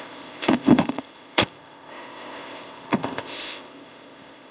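Handling noise inside a car cabin: a cluster of loud knocks about a second in, a sharp click just after, and a smaller knock around three seconds in, over a low steady cabin hum.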